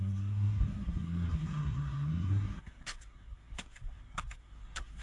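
Van engine revving in reverse as it tries to back out of snow, its pitch rising just before the sound cuts off about two and a half seconds in. Then a quick series of sharp clinks and knocks.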